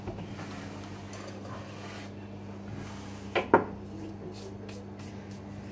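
Hands handling a wine bottle and opener tools on a wooden counter: a click, light scraping, then two sharp knocks in quick succession about halfway through, followed by a few faint ticks, over a steady low hum.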